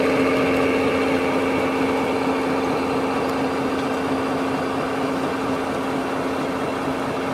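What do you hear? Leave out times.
Radio-controlled tractor-trailer running.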